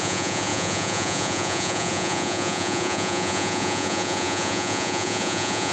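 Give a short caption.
Steady mechanical roar and hum of flatbread bakery machinery.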